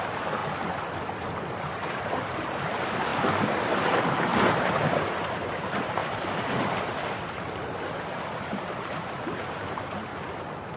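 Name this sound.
wind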